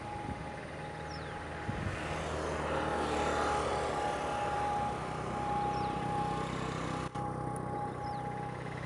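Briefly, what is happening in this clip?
ATR 72-600 turboprop airliner on approach, its two Pratt & Whitney PW127 turboprop engines and propellers droning loudly with a steady high tone.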